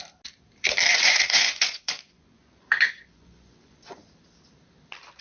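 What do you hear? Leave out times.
Dried corn kernels poured from a small plastic bowl into a plastic toy frying pan.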